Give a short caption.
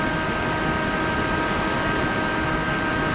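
An RC model aircraft in flight, heard through its onboard camera: the motor and propeller whine at a steady pitch, held at an even throttle, over the rush of wind across the airframe.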